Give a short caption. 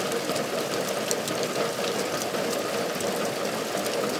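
Steady rain falling on a window and its outside ledge: an even hiss with a dense patter of small drop ticks, no thunder.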